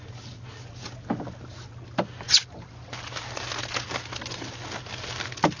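Handling of a rope and a mesh onion sack holding frozen chum: a few sharp knocks and clicks, the sharpest nearly two and a half seconds in, then steady rustling from a little past two and a half seconds in, over a steady low hum.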